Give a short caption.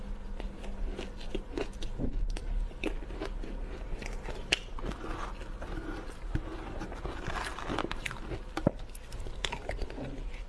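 Close-miked crunching and chewing of shaved ice coated in matcha powder: a dense, continuous run of crisp crackles and crunches.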